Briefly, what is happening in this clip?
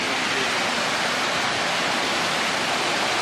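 Small waterfall cascading in two tiers over stone ledges: a steady rush of falling water.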